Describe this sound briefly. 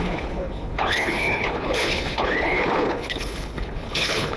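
Mechanical clicking and ratcheting of recovery rigging being handled and fitted, with three short rising squeaks.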